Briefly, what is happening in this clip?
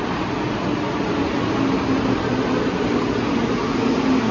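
Rubber-tyred Santiago Metro Line 1 train running, getting gradually louder: a rushing noise with a steady hum of several low tones.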